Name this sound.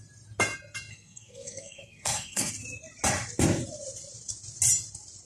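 brick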